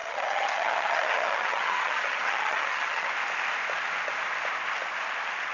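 Audience applauding, swelling up within the first half-second, holding steady and easing off slightly near the end, with a few voices calling out over it in the first couple of seconds.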